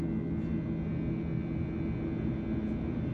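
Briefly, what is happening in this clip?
Jet airliner cabin noise during the climb after takeoff: the steady rush of the engines and airflow heard from a window seat, with a strong low hum and a few fainter higher tones.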